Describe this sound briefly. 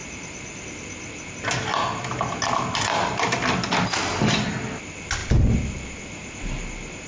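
A door latch and lock rattling and clicking as they are worked.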